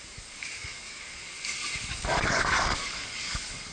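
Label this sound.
voices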